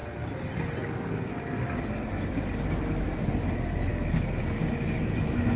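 Battery-powered toy Thomas locomotive running on plastic track: its small electric motor whirring steadily, with light clicking from the wheels on the track.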